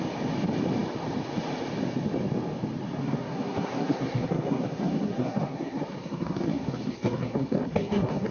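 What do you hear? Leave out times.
Deccan Express coaches running through a railway tunnel: a loud, steady rumble of wheels on rail with clickety-clack, echoing off the tunnel walls.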